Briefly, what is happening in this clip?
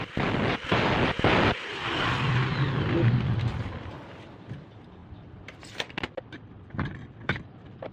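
Electric angle grinder with a cutting disc cutting 1-inch square hollow steel tube with a 2 mm wall, in several long runs. Short knocks and clatter of the metal being handled come in between the runs.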